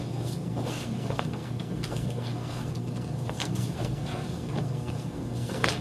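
Dry-erase marker writing on a whiteboard: a run of short scratchy strokes, with one sharper tap about five and a half seconds in, over a steady low hum.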